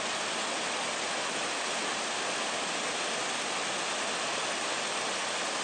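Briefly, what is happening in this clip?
Waterfall on a rocky mountain stream, water pouring over boulders into a foaming pool in a steady, loud rush.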